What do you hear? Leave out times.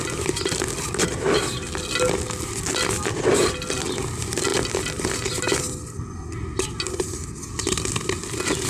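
Hard, dry chunks of multani mitti (Fuller's earth) crumbling between the fingers, with the powder pattering into a terracotta clay pot.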